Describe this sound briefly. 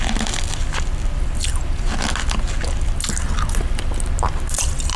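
Close-up mouth sounds of rock candy crystals being bitten and crunched.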